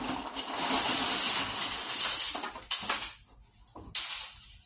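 Dozens of small circuit boards from TV remotes poured out of a cardboard box onto a wooden tabletop, clattering loudly for almost three seconds. Two shorter clatters follow about a second apart.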